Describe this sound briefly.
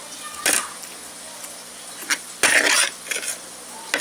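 Metal spoon scraping and clinking against a ceramic plate in about seven short bursts.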